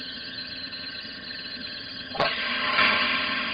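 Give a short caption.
A steady faint hum and hiss.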